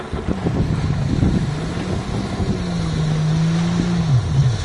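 Yamaha WaveRunner 1300 cc two-stroke jet ski engine running at a steady pitch as the craft rides in, its note falling near the end as it slows. Wind on the microphone throughout.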